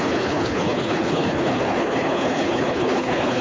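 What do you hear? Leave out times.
Freight train cars (tank cars, a covered hopper and boxcars) rolling past: a steady, loud noise of steel wheels running on the rails.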